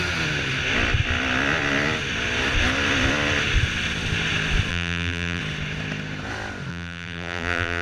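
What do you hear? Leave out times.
KTM 250 dirt bike engine revving hard, its pitch climbing and falling again and again as the rider works the throttle through the gears, with wind rushing over the microphone.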